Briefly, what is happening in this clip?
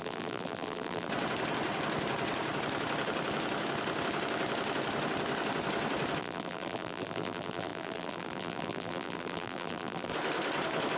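Jintel multi-head computerized embroidery machine stitching at speed, its needles making a fast, steady rattle.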